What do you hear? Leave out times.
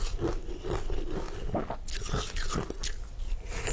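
Mouth crunching and chewing crumbly green frozen sweet ice, spoonful after spoonful: dense, rapid crackly crunches, with a few short pauses between mouthfuls.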